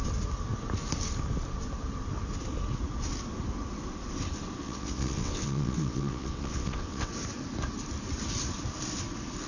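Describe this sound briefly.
Footsteps crunching on dry leaves and twigs while walking downhill on a forest trail.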